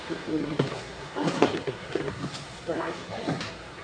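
Indistinct speech, with a few sharp knocks and clicks in between.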